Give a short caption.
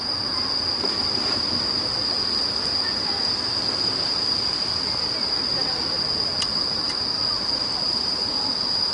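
Night insects singing in one steady, unbroken high-pitched tone, over a faint, even murmur of distant background noise.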